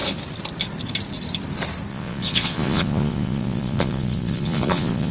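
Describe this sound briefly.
Dry sand-cement chunks crushed and crumbled by hand, giving irregular crunches and cracks, with grit and dust falling into a metal basin.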